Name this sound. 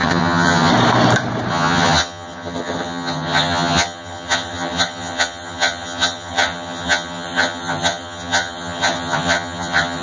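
clicks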